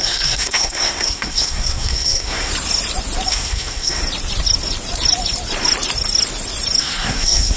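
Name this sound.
insect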